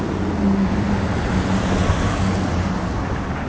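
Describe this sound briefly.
Road traffic rumbling past on a city street.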